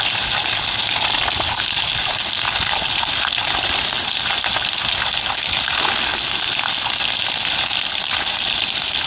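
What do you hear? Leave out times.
Mineral-spring water gushing steadily from an open pipe outlet and splashing onto the ground below, a constant rushing noise with faint scattered ticks.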